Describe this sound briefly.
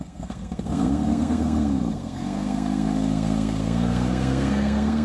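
Air-cooled flat-four engine of a VW Beetle Baja race car revving hard, its pitch rising and falling several times as it accelerates and shifts.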